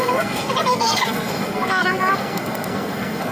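High-pitched, sped-up voices chattering in short bursts, the footage played at double speed, over a steady background rumble.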